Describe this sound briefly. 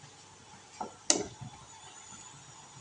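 Wooden spoon stirring a thin liquid in a glass saucepan, knocking and scraping against the glass: about half a dozen light, sharp knocks.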